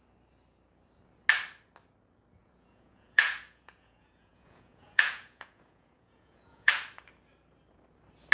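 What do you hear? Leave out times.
Tok Sen massage.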